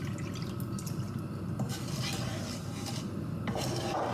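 A wooden spatula stirring and scraping through sugar and water in a nonstick frying pan as water is poured in, with light liquid sloshing and a brief louder sound near the end. This is sugar being dissolved in water to start a sugar syrup.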